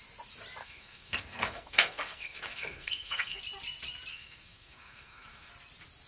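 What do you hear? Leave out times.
A steady high chorus of insects trilling with a fast pulse, over which chickens call now and then with a few held calls.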